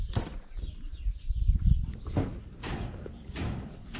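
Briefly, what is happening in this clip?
About a dozen irregular knocks and clatters, spaced unevenly.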